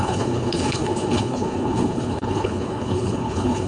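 A wire supermarket trolley rolling steadily over a tiled floor, with the wheels rattling, over a constant hum of store machinery.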